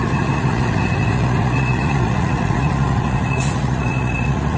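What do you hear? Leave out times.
Fire engine's diesel engine running as the truck drives, its pitch rising and falling with speed.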